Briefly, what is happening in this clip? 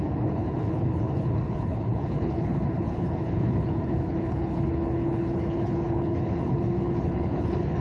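A vehicle's engine and tyre noise while driving on asphalt, heard from inside the vehicle. The engine note holds steady.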